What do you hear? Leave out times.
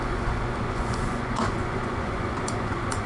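Scattered computer keyboard and mouse clicks, irregular and light.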